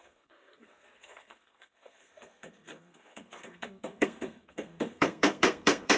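A hammer tapping cable staples with plastic saddles into wood to secure electrical wire: light taps from about two and a half seconds in, growing louder into a rapid run of about five strikes a second, then after a short pause hard blows near the end.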